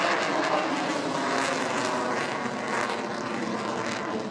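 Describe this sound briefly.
Eurofighter Typhoon's twin EJ200 turbofan engines heard from the ground as the jet flies its display high overhead, a loud steady jet roar that wavers and fades slightly.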